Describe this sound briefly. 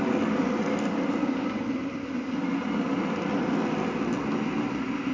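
Drawing machine running as its pen arm traces a pattern: a steady mechanical hum that swells and dips a few times.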